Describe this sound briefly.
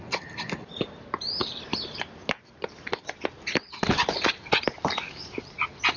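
Shih Tzu puppy panting fast and hard after sprinting up a slope, close to the microphone, a quick run of short breaths. Small birds chirp now and then.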